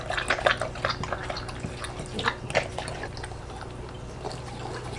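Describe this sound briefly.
A husky-malamute licking at its ceramic food bowl, with a few sharp knocks.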